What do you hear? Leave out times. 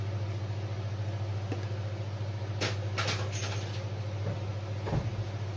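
Steady low hum, with a skillet of potatoes and tomato simmering underneath.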